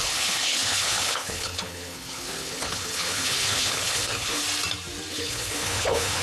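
Diced tomatoes, celery, onion and garlic sizzling as they fry in a stainless steel pan, stirred with a metal spatula that clicks and scrapes against the pan a few times.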